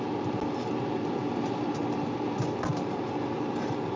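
A fan motor hums steadily, with one sharp clink of metal tongs against the air fryer basket about two and a half seconds in.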